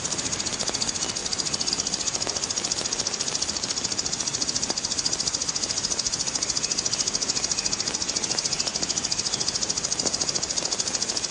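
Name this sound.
rattle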